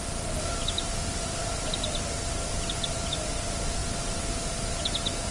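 A small bird chirping faintly, in short high chirps that come in clusters of two or three about once a second, with a pause in the middle. Under it runs a steady hiss and low rumble of background noise with a faint electrical hum.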